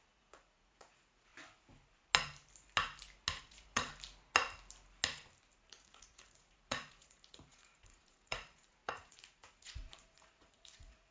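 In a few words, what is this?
potato masher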